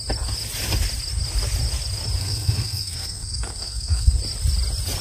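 Steady high-pitched chorus of insects in the grass, a constant trilling drone with a faint low rumble underneath.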